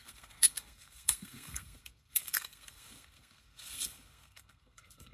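Scattered sharp metallic clinks and taps as a spark plug wrench and socket are handled, the loudest a little under half a second in.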